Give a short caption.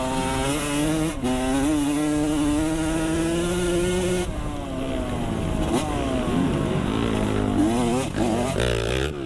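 Dirt bike engine running under way.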